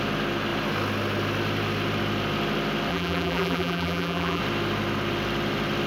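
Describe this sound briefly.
Diesel tractor engines running steadily at close range, the nearest a John Deere 5050D, as a Sonalika DI 50 RX tows it out of deep mud. The engine note holds an even pitch, with no revving.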